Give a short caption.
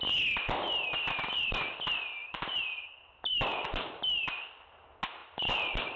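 Consumer aerial fireworks firing in rapid succession.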